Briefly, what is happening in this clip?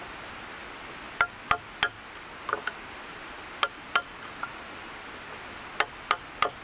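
Wooden mallet striking a steel chisel, cutting a mortise into a timber beam: sharp irregular knocks, singly and in quick runs of two or three.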